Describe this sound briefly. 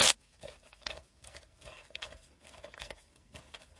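Ratchet wrench clicking in short runs while bolts are worked loose.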